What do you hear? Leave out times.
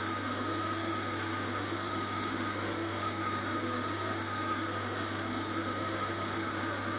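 Metal lathe running with a steady motor hum while turning a cast-iron model-engine flywheel.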